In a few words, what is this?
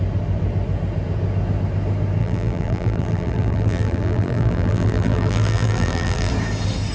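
diesel locomotive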